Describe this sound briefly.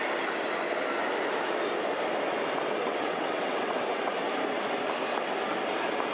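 Diesel freight locomotive approaching and passing close by.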